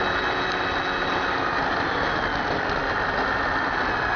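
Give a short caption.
FX61 flying wing's electric motor and propeller, heard from on board.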